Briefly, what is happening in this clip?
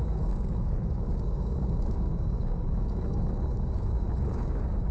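Wind buffeting the microphone of a bike-mounted camera on a downhill road descent: a loud, steady low rumble mixed with tyre and road noise, with a few small ticks from road vibration.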